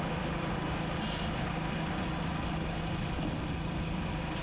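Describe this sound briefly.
City road traffic heard during a drive: the steady running and road noise of the car and the vehicles around it.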